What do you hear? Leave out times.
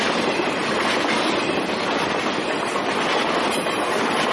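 Canadian Pacific double-stack intermodal freight cars rolling past close by: a steady, loud rush of steel wheels on rail, with repeated clacks over the rail joints.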